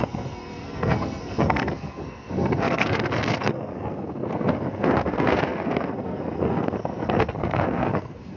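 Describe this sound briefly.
Wind buffeting the microphone of a motorcycle riding at speed, loud and gusty, with the bike's engine running underneath.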